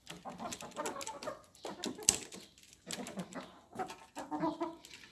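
Domestic hens clucking in a string of short calls, with scattered sharp clicks and knocks, the loudest about midway.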